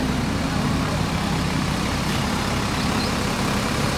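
Diesel bus engine idling steadily close by, a constant low hum with no revving.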